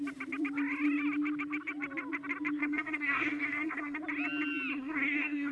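A chorus of male prairie chickens displaying on their lek. A steady low booming drone runs underneath. Over it comes a fast chatter of about a dozen notes a second through the first half, then arching calls that rise and fall near the middle and again near the end.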